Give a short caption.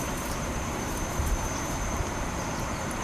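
Outdoor ambience: a steady low rumble and hiss with a continuous high-pitched insect drone, and a few faint clicks.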